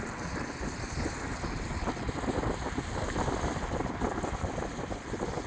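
A car driving, with wind rushing and buffeting the microphone over steady road noise.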